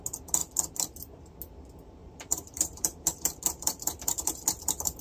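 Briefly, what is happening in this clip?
Small metal blade scraping baked-on crud off a turntable spindle in rapid short strokes.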